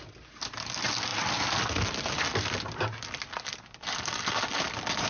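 Clear plastic bags holding model-kit sprues crinkling as they are handled and shifted, starting about half a second in with a short break about three and a half seconds in.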